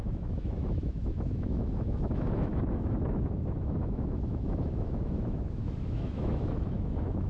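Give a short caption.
Strong storm wind buffeting the microphone, a loud, steady rush heaviest in the low range, with heavy surf breaking on the rocky shore underneath.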